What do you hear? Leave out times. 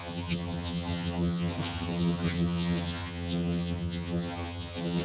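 Wind buffeting the microphone, a low rumble that rises and falls in gusts, with faint light ticks scattered through it.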